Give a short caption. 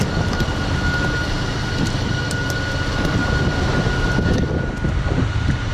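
A boat's engine running steadily at low revs.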